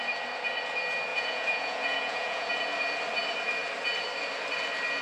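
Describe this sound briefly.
O gauge model trains rolling on the track with a steady rumble of wheels on the rails.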